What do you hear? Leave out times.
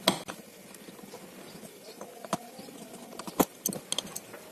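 Irregular clicks and taps of small metal fishing-reel parts and tools being handled while a Jigging Master spinning reel is taken apart and a stuck part is worked loose.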